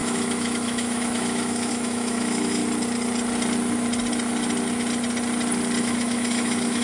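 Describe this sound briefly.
Clausing 8520 vertical milling machine running.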